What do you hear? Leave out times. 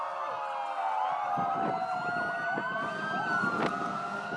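Several emergency-vehicle sirens wail at once, their pitches rising and falling out of step with each other as a convoy of police cars and a fire truck approaches.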